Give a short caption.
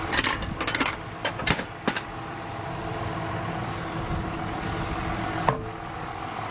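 Tractor diesel engine running steadily, with intermittent sharp metallic clunks and knocks as the round baler's net-wrap compartment cover and fittings are handled.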